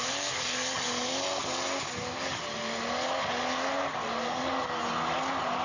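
BMW E30 sedan drifting: its engine revs climb and fall back again and again, over the hiss of spinning, smoking rear tyres.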